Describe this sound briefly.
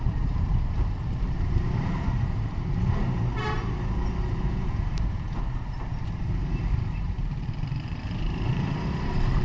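Riding on a motorcycle: steady engine and road rumble, with a vehicle horn tooting briefly a few times.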